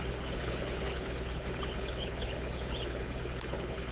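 A vehicle's engine running low and steady as it rolls slowly over gravel, under the steady rush of a small stream's running water. A few faint high bird chirps come through in the middle, with a single click near the end.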